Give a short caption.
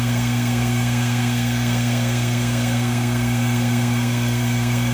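Hot air rework station blowing onto a circuit board, a steady low hum.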